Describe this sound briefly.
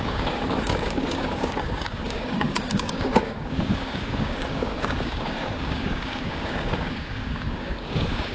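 Wind buffeting the microphone of a camera riding on a mountain bike, over the rumble and rattle of the bike rolling along a dirt trail, with scattered sharp clicks from bumps.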